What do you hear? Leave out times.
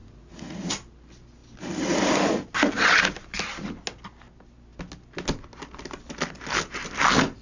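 Small neodymium magnet balls (Neocube) clicking and snapping together as blocks of them are set down and joined on a table.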